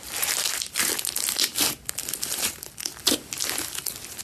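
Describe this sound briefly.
Thick glossy slime squeezed, pressed and stretched by hand: sticky crackling and sharp pops in irregular bursts, with short quiet pauses.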